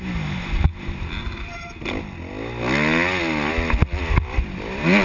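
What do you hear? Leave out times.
Motocross dirt bike engine heard close up from the bike, revving up and falling back again and again as it accelerates and shifts along the track. Sharp knocks are scattered through.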